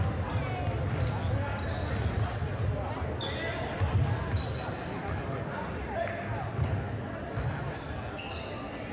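Basketball game on a hardwood gym floor: sneakers squeak in many short, high chirps as players run and cut, over repeated low thumps of feet and the dribbled ball on the wooden floor.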